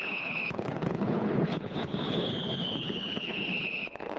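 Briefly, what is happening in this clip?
Mascletà by Pirotecnia Ferrández: a dense, unbroken barrage of firecracker bangs.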